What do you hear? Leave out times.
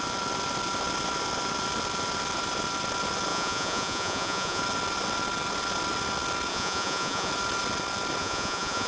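West Bend 820 two-stroke kart engine running flat out at a steady high pitch at top speed, near 12,000 rpm.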